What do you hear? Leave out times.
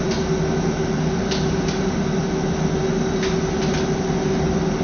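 Steady machine hum, a constant low drone with a held tone.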